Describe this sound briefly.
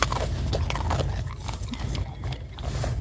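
A large dog crunching and chewing a treat close to the microphone, with wet mouth sounds.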